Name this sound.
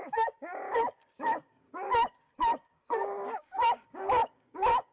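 dog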